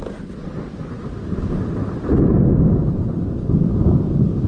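Thunder: a deep rumble that swells, turns loudest about two and a half seconds in, and keeps rolling with irregular peaks.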